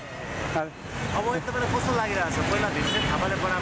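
Busy street traffic: a bus's engine rumble grows louder from about a second in as it passes close by. A vehicle horn toots briefly, and voices mix in.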